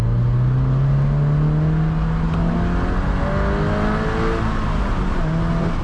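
2022 Subaru BRZ's 2.4-litre flat-four, breathing through an equal-length header and an HKS Spec L exhaust, heard from inside the cabin as the car accelerates in second gear. The engine note climbs steadily for about three seconds, then eases off and wavers.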